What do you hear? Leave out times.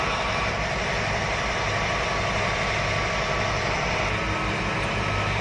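Diesel engine of a Caterpillar 777 off-highway haul truck running under way, heard from inside the cab as a steady low rumble.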